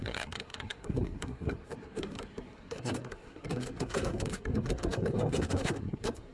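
Hand scraper scraping old sealant off the box truck's roof around a skylight opening, in many short, irregular strokes, busiest a little past the middle.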